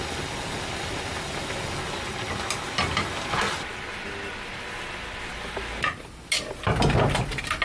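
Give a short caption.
Broth simmering in a frying pan, with wooden chopsticks now and then clicking against the pan.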